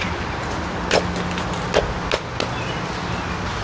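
Concrete landscape edging blocks being set in place, knocking against one another: four sharp clacks over about a second and a half, the third the loudest.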